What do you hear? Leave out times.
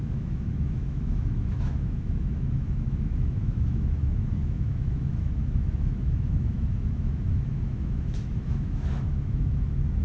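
Steady low background rumble.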